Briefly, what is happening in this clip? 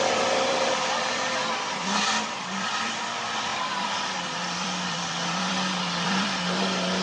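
Off-road 4x4's engine revving hard under load.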